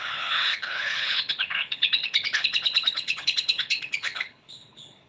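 Young cockatiel's food-begging calls while being hand-fed: a raspy hiss for about a second, then a fast run of short chirps that stops near the end, followed by a few faint high peeps.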